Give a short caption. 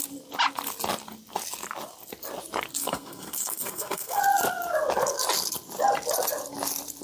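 Shell crackling and clicking as a boiled egg is peeled by hand, along with chewing.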